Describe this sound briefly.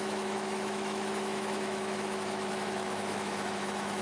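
Robinson R44 helicopter's piston engine idling with the main rotor turning slowly, a steady engine hum.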